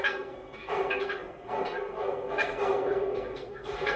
guide wires of the small pedestrian suspension bridge near the park
AB, Canada, 21 April 2010